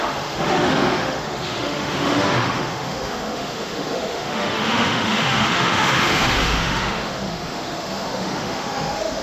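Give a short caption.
Steady rushing background noise with no clear tone.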